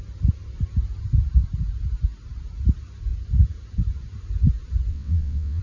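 Wind buffeting the microphone, an irregular low rumble of gusts and thumps.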